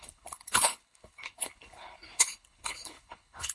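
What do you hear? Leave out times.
Metal chopsticks clicking and scraping on ceramic plates in quick irregular ticks, mixed with close chewing of noodles.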